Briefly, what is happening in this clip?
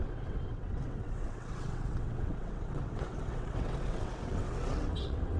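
Wind buffeting the microphone of a moving motor scooter, over the scooter's running engine and its tyres on a rough road; a steady rush with a heavy low rumble.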